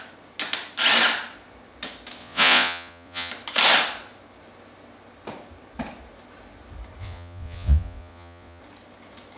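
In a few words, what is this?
impact wrench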